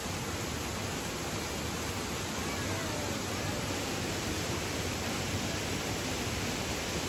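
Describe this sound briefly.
Steady rush of falling water: a waterfall streaming over moss-covered rock into a fast-flowing river.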